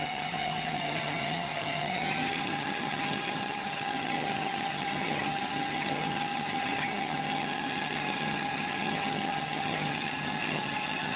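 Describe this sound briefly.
An electric motor on power equipment runs steadily with a high whine.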